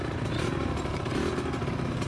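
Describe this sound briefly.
Small motorcycle engine running and revving up and down as the vehicle is driven over rough ground, with scattered rattles and knocks.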